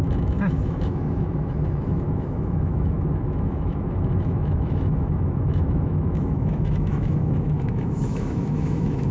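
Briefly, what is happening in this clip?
Steady engine drone and road noise of a Kia heard from inside the cabin while cruising. The car is held on the throttle but is not gaining speed, losing power with no service-engine light showing.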